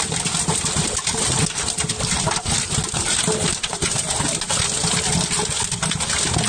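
Dense, continuous splashing and slapping of water from a mass of large fish thrashing together, crowded in a drawn-in fishing net.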